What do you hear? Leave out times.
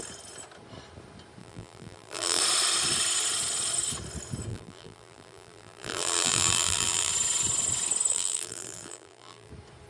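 Pillar drill press boring holes through a metal brake disc.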